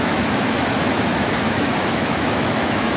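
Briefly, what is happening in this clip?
Creek water rushing steadily over boulders in a run of small cascades and rapids, a constant even roar with no break.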